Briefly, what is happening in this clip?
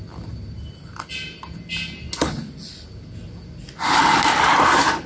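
A page of a children's picture book being turned by hand.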